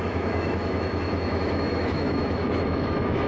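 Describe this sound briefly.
Pakistan Railways HGMU-30 diesel-electric locomotive running light.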